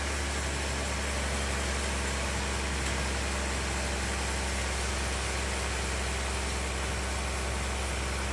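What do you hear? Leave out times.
Large sawmill band saw running and cutting lengthwise through a big trembesi log.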